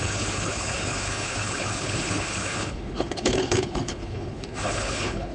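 Electric on-demand espresso grinder running, its burrs grinding coffee beans straight into a portafilter with a steady whirring hiss over a low motor hum. The grinding stops about two and a half seconds in, followed by a few sharp clicks.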